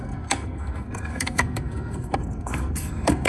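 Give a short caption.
Scattered clicks and knocks of hard plastic and metal as an airsoft MP5 and its briefcase are handled.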